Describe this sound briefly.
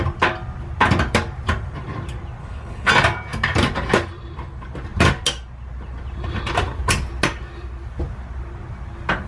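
Irregular clicks and knocks of a metal portable butane stove being handled as a butane canister is fitted into its compartment and the compartment cover is closed, over a low steady hum.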